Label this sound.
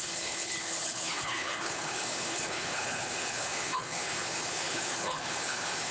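vacuum cleaner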